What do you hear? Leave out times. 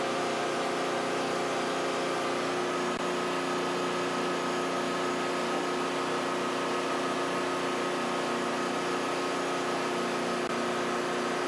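Steady mechanical hum of ship's engine-room machinery with several steady tones and no change in level, heard from inside a stopped main engine's crankcase.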